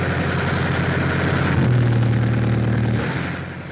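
Heavy road-roughening machine at work on a concrete road: its engine hum under a dense, rapid rattle of hammers striking the road surface. It gets louder about two seconds in and fades near the end.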